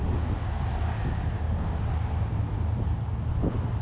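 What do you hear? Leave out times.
A steady low engine hum that holds an even pitch throughout, with faint distant voices and a few soft knocks over it.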